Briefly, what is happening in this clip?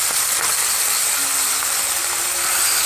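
Kingfish steaks sizzling as they fry in hot oil in a nonstick frying pan.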